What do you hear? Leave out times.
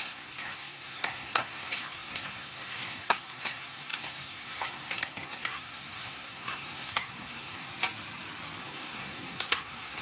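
Metal wok spatula scraping and clinking against a wok as vegetables are stir-fried.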